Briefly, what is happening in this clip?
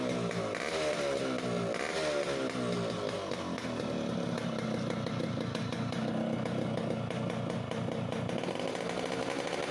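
Yamaha RX135 two-stroke single-cylinder engine running through a silencer packed with glass wool, revved in quick throttle blips that fall back each time.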